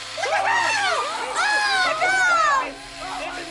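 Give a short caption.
A person screaming repeatedly: a string of high-pitched screams that rise and fall in pitch, with short breaks between them.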